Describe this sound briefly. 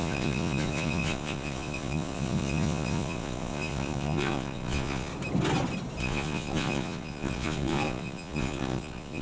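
Cabin noise inside an intercity bus.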